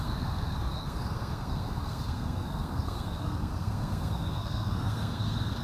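Syma X5C toy quadcopter's brushed coreless motors buzzing faintly, a thin high whine that wavers slightly in pitch, over a low rumble of wind on the microphone.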